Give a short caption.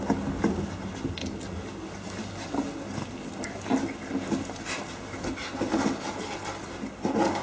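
A litter of 19-day-old Australian Kelpie puppies wrestling on fleece bedding: faint, irregular scrabbling and pattering of paws and bodies.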